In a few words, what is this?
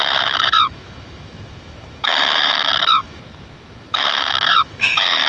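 bird chicks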